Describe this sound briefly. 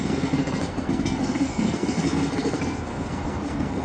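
A heritage train running round a curve, heard from an open carriage window just behind a Class 44 diesel locomotive.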